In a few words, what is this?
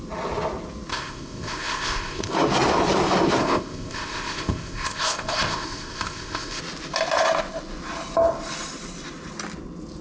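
cutlery and pan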